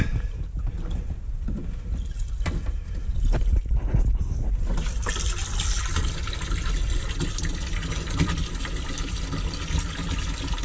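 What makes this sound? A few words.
hose water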